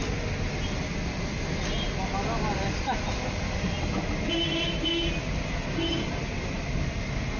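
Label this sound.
street traffic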